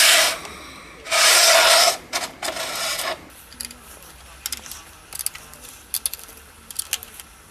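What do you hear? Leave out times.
Plastic scraping and rasping as the side piece of a Keychron K4 V2 keyboard case is pulled off, in two loud strokes, the first one building up. After it come light scattered clicks and ticks of a screwdriver on the small screws of the keyboard's switch plate.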